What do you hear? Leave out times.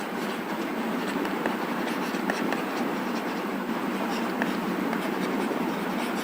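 Stylus nib scratching and tapping on a pen tablet while words are handwritten: many faint, short scratches over a steady low room hiss.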